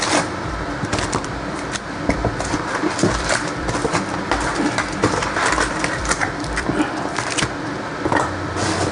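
Crinkling and rustling of foil trading-card pack wrappers being handled and opened, with scattered sharp clicks and crackles.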